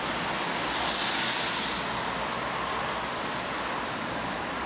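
Coach bus running close by: a steady rushing noise, with a brief brighter hiss about a second in.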